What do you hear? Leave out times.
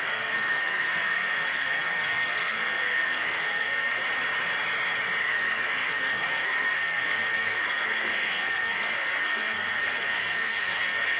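HO-scale model train running along the track, heard from on board: a steady rolling rattle of wheels on rail.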